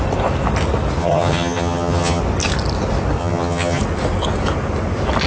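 Close-miked eating: a mouth chewing rice and curry eaten by hand, with scattered short wet clicks and a few sharper smacks.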